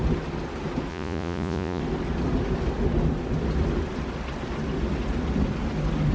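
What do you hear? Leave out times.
Heavy rain pouring onto leaves, potted plants and waterlogged pavement in a thunderstorm.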